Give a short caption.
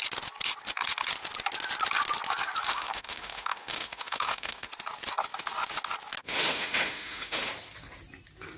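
A metal drywall knife scraping and slapping setting-type joint compound, in quick irregular strokes, as the mud is loaded from a metal mud pan and worked into the ceiling seams.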